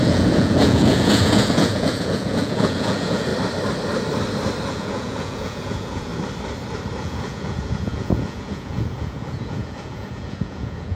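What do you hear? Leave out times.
Double-stack intermodal freight cars rolling past on steel rails, wheels clattering over the track.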